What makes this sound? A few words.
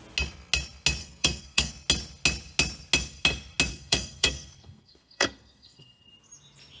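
hammer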